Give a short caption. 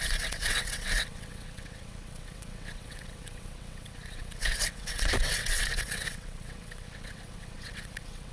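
A dog chewing and mouthing a video camera right against its microphone: loud, dense clicking and rattling of teeth on the camera body.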